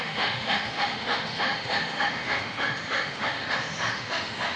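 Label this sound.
model train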